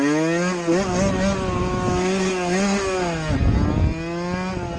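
Supermoto motorcycle engine revving hard under acceleration. Its pitch climbs over the first second and holds high, dips briefly about three and a half seconds in, then picks up again, and it cuts off abruptly at the end.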